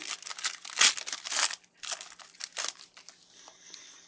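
Plastic trading-card packaging crinkling and rustling in gloved hands, in a run of short bursts that thin out over the last second.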